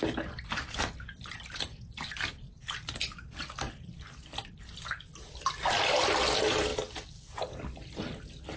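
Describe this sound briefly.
A large water-soaked sponge being kneaded and squeezed in a basin of water, with small squelches and drips throughout.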